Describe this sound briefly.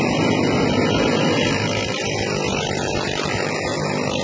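Several dirt-oval racing karts with single-cylinder clone four-stroke engines running hard as they race past, their engine notes overlapping in a continuous loud buzz.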